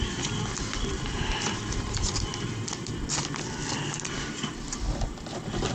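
Trading cards being handled and slipped into clear plastic sleeves: faint, irregular clicks and crinkles of plastic and card stock.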